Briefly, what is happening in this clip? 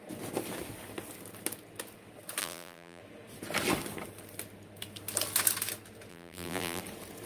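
Loose chunky bark-and-moss potting mix rustling and crackling as it is scooped by hand from a plastic tub and packed into a clear plastic cup.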